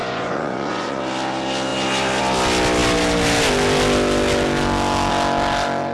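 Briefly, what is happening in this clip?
Drag boat engines running at full throttle down the course, with the engine note shifting in pitch.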